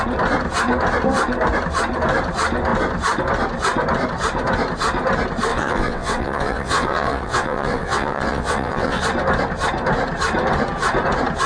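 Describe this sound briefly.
1925 Hein 18 hp hot-bulb marine engine running slowly.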